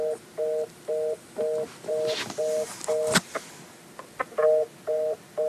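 Landline telephone handset sounding a fast busy signal: a two-tone beep repeating about twice a second, breaking off for about a second in the middle and then resuming. A few clicks and a sharp knock come just before the pause.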